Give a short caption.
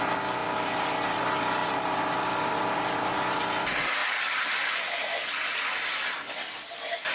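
Handheld sandblast gun in a blast cabinet hissing steadily as it blasts rust off a steel blowtorch body.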